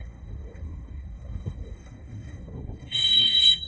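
A dog-training whistle blown once, a short shrill blast about three seconds in: the single-blast sit whistle that stops a retriever running a blind. Low wind rumble underneath.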